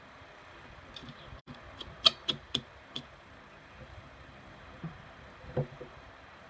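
Kitchen clatter: a quick run of four sharp knocks about two seconds in, the first the loudest, then a duller, lower knock near the six-second mark, over a steady low background noise.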